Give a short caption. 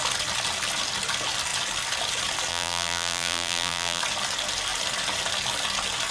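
Bathtub faucet running, a steady, unbroken stream of water pouring out.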